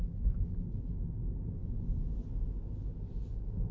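Steady low road and tyre rumble inside the cabin of a Tesla Model 3, an electric car, driving at low speed.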